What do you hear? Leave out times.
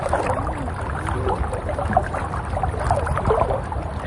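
River water gurgling and lapping close against a tandem kayak's hull as it glides downstream, a steady busy burble with no clear rhythm.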